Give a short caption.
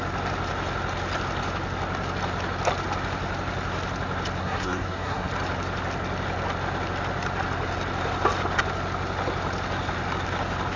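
The 2.5-litre four-cylinder diesel engine of a McCormick 434 tractor running steadily, a constant low hum with no change in speed.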